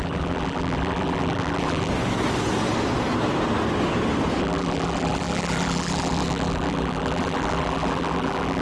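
Road traffic, a steady rush of cars with one vehicle passing close about five and a half seconds in, its engine hum and tyre noise swelling and fading.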